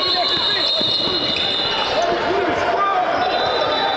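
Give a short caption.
Live basketball game sound in a large gym: a ball bouncing on the court, sneakers squeaking in several short high squeals, and players and spectators talking.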